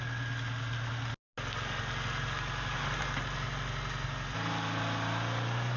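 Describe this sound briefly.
Suzuki Sidekick's four-cylinder engine working hard in four-wheel-drive low range, its revs rising and falling over and over as it tries to climb a steep, muddy incline it struggles to get up.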